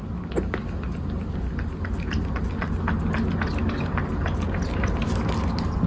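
Baby kitten suckling formula from a nursing bottle: quick, soft wet smacking clicks of its mouth on the teat, several a second, over a low steady hum.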